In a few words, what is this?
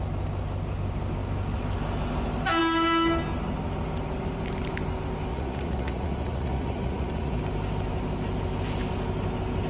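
train horn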